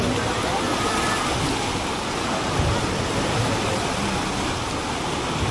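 Steady rushing of churning water from a river rapids ride, with faint voices in the background.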